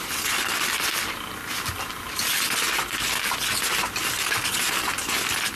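Catch Me If You Can 2 electric cat toy: a crinkly rustling as its motorized wand sweeps under the fabric cover. It comes in bursts, the longest from about two seconds in until shortly before the end.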